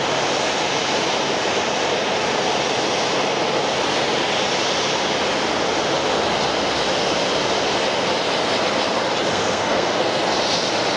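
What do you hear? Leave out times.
Boeing 737-800's CFM56-7B turbofan engines at taxi power: a steady jet whine over a broad rush, growing slightly louder as the aircraft draws nearer.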